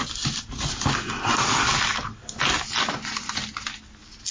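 Plastic packaging bags crinkling and rustling as a hand rummages in a cardboard mailing box and pulls out a bagged lock, irregular handling noise that dies away near the end.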